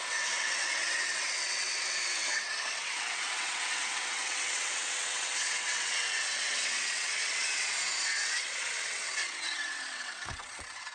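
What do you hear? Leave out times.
Electric power saw cutting wood to make formwork stakes, its motor tone sagging and recovering as it bites into the timber.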